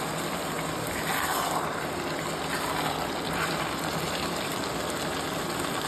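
Gajrela of grated carrots and milk bubbling and hissing in a pan over a high stove flame, a steady noise with a low hum under it, as the milk boils down.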